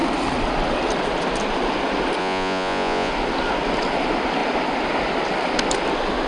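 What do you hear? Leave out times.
Steady rushing of a river flowing close by, with scattered short sharp clicks over it.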